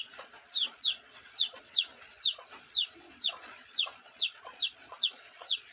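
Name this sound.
chick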